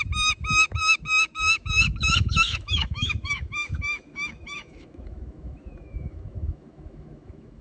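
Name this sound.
bird of prey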